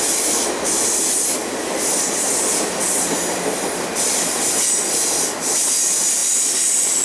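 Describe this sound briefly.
A passenger train hauled by Amtrak P42DC diesel locomotives passes on a curve.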